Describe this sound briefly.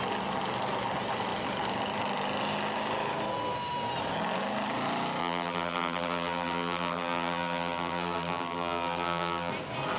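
Mud truck's engine revving hard through open exhaust stacks as it ploughs through deep mud, its pitch rising and falling, with crowd voices behind it.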